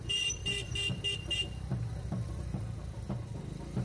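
A vehicle horn tooted about five times in quick succession, over the steady low rumble of road traffic.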